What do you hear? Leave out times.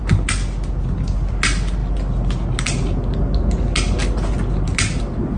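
Bonsai scissors snipping cedar twigs as the branches are thinned.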